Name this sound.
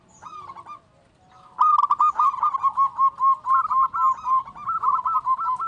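zebra dove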